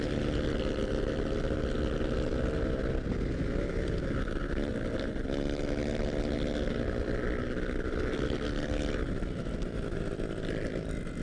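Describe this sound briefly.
Honda Vario scooter engine running at speed, its note rising and falling again and again as the throttle is opened and eased, with rushing air over the microphone.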